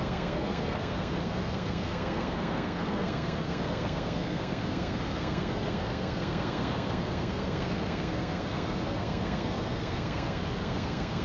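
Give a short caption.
Steady rush of airflow buffeting an outside-mounted camera's microphone, over the low drone of a Cessna 185's engine and propeller in cruise flight.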